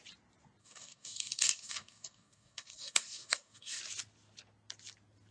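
Thin Bible pages being leafed through, a series of short paper rustles and flicks with one sharper flick about halfway.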